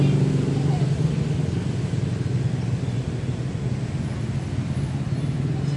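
A motor vehicle engine running nearby, a steady low rumble that is loudest in the first second and then holds steady.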